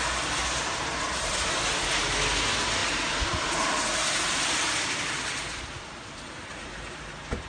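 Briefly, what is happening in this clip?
Rain and traffic on a wet road: a steady hiss that swells and fades, with wind rumbling on the microphone.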